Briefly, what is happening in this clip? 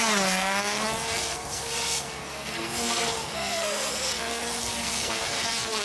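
OMP Hobby M2 electric RC helicopter flying 3D stunts, its rotor and motor making a buzzing whine that bends up and down in pitch as it manoeuvres, with several louder swells.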